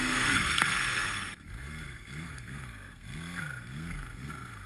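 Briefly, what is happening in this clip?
240-horsepower Arctic Cat snowmobile engine revving up and down in quick throttle blips.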